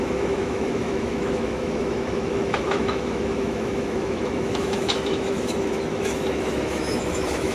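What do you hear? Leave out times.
Tracked excavators working rock: a steady diesel engine and hydraulic hum under a continuous rattling clatter of stone and steel.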